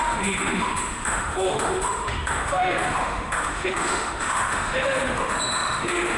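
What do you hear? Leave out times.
Table tennis balls in rallies at two tables, clicking quickly and irregularly off the paddles and table tops.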